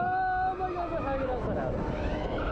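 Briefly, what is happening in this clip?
Wind rushing and buffeting over the microphone as the ride swings through the air, with a low steady hum underneath.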